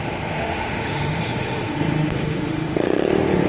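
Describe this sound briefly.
Motorcycle engine heard from the rider's seat, accelerating up through the gears: its pitch climbs, drops at each shift and climbs again, several times over.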